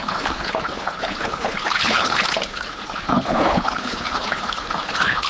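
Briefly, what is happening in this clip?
Water running and splashing.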